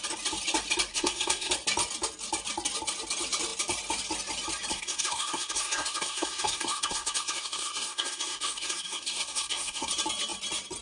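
Wire whisk beating yeast, salt and cold water in a glass measuring jug, the wires clinking against the glass in a fast, steady rhythm. It cuts off abruptly just before the end.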